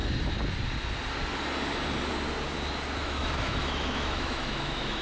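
A steady mechanical drone: a low hum under a thin high whine, with the whine dipping briefly about two-thirds of the way through.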